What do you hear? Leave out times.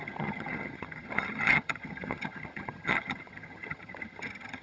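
Muffled underwater noise heard through a camera's waterproof housing, with scattered sharp clicks and knocks as crabs clamber over the camera and the crab pot.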